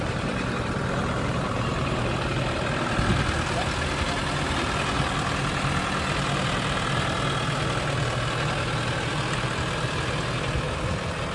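Engine of a small tourist road train running steadily, a low even hum, with one brief bump about three and a half seconds in.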